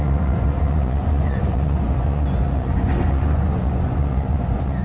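Boat engine running with a steady low rumble, fading out near the end.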